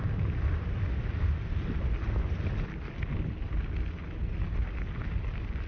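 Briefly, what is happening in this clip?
Mountain bike being ridden on a dirt trail, heard through an action camera's microphone: steady wind buffeting and low rumble from the tyres on the trail, with small scattered clicks and rattles from the bike.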